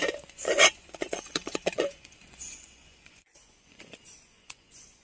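Camp cookware handled: two short metal scrapes, then a quick run of light clinks, fading to a few faint ticks.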